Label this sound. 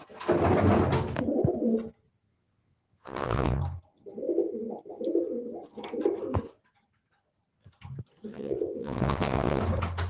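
pigeon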